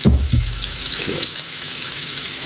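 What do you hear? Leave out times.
Bacon sizzling steadily in a frying pan, with batter being stirred by hand in a plastic bowl and a few scattered knocks.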